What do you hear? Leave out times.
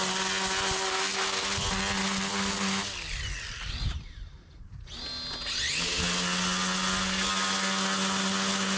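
Cordless Makita power head trimming along a grass edge, its electric motor running at a steady high whine.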